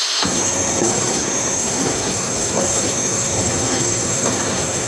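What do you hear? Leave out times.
Insects trilling.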